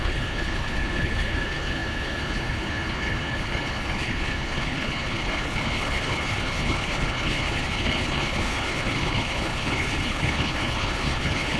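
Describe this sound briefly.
Steady engine drone and rushing air heard inside an airplane cabin in flight, with a faint high whine.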